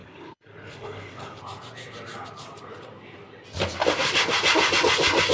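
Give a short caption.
Hands working chapati dough in an aluminium bowl with dry flour: quick light patting strokes.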